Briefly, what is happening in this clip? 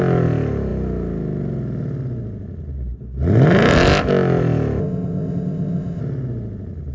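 Ford Mustang Dark Horse's 5.0-liter Coyote V8 idling through its active-valve quad-tip exhaust.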